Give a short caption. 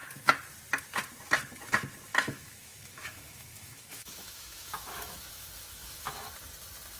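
A kitchen knife chopping a yellow onion on a wooden cutting board.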